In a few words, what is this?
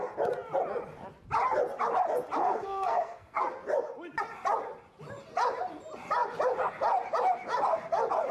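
dog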